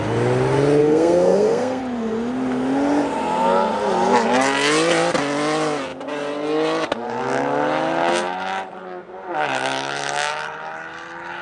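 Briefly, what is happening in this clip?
A series of sports cars accelerating hard past, one after another, their engines revving up and dropping back as they shift, with the engine notes climbing and falling again and again.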